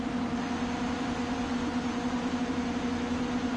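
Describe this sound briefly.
Hovering drone's motors and propellers humming steadily: an even, unchanging hum with one strong pitch and fainter higher tones over a rushing hiss.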